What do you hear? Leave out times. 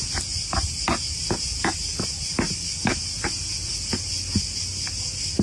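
Steady high insect chorus of crickets chirring.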